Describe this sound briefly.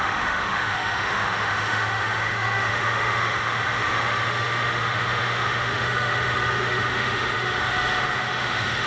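Dominator gyroplane's pusher engine and propeller running at takeoff power during the takeoff roll and climb-out.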